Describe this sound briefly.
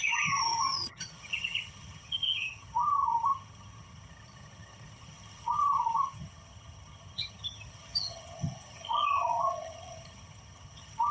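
Zebra dove calling.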